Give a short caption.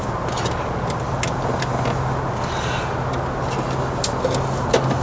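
Light rustling and tapping from a paper template and a marker being handled on sheet-metal floor pan.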